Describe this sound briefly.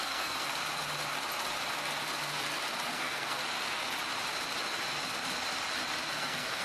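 G-gauge model steam locomotive, a Mallet, and its freight train running on the layout track: a steady loud rumble of wheels and drive, with a thin high whine throughout and a low hum that comes and goes.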